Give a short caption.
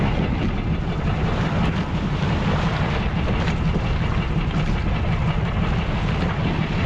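A fishing boat's engine running steadily at sea, with wind buffeting the microphone and the wash of waves.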